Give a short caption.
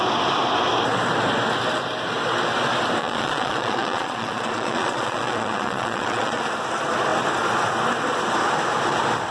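Lionel O-gauge toy trains running on tubular steel track: a steady rushing whir of the motors and the metal wheels on the rails. The level shifts abruptly a few times.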